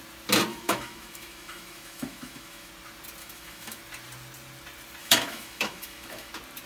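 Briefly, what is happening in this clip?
Glass baking dish and wire oven rack knocking and clinking in several separate sharp knocks as the dish is handled and slid onto the rack.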